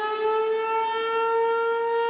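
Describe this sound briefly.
American Signal T-128 rotating electromechanical tornado siren sounding its steady alert signal in a weekly test.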